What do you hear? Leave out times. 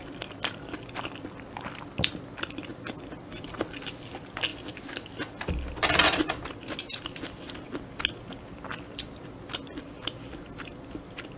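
Close-miked chewing of cheese-and-egg kimchi fried rice, with many wet mouth clicks and smacks.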